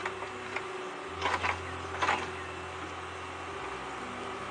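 Small electric motor of a DIY toy tractor running steadily with a hum, with a few short knocks and rattles about a second and a half and two seconds in.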